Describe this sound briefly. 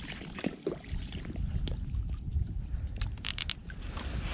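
Small waves lapping and splashing at the shore under strong wind buffeting the microphone.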